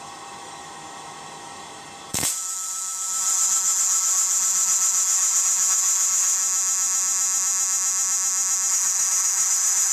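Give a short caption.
A 12 V IGBT electro-fishing inverter discharging across its output leads in an electric arc: a loud, high-pitched electrical buzz.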